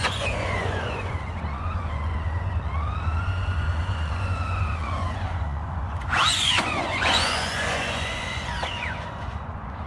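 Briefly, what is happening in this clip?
JLB Racing Bison RC truck driving on asphalt: its motor whine rises and falls in pitch over and over as it speeds up and slows down.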